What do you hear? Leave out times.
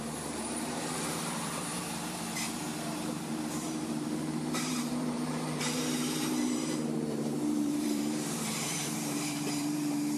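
Class 170 Turbostar diesel multiple unit with its underfloor diesel engines running steadily at the platform.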